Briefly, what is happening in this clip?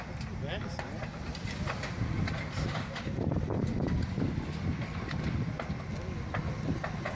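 A building fire burning through its roof, with frequent short, sharp crackles and pops over a steady low rumble. Indistinct voices of onlookers are mixed in.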